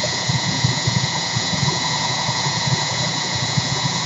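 Steady faint hiss with a low hum under it and no distinct sounds: room tone.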